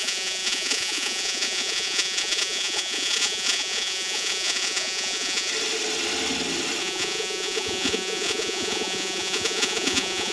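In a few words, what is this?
lathe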